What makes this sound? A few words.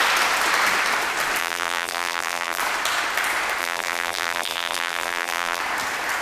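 audience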